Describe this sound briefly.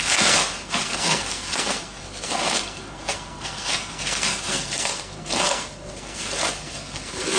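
Handling sounds, rustles and a couple of sharp clicks, as dough goes into a steel stand-mixer bowl.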